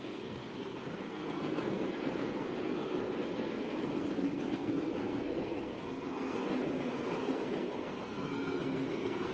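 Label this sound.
freight train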